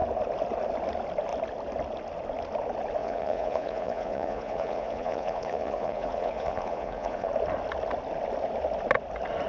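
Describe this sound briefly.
Shallow river running over rocks: a steady, even rush of water, with a couple of sharp clicks along the way.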